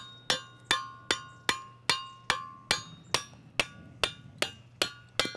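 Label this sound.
kindling splitter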